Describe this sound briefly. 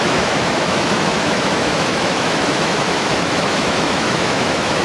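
The Aare river's white water rushing through a narrow rock gorge and pouring over boulders.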